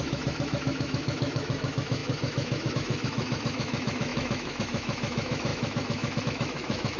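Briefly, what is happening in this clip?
1953 Matchless G3LS's 350 cc single-cylinder four-stroke engine idling steadily with an even exhaust beat.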